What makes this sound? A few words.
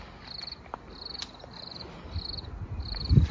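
insect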